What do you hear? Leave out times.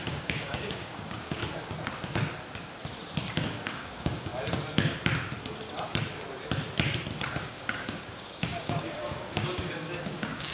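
Footballs being kicked on a grass pitch, sharp thuds at irregular intervals, with players' voices calling in the background.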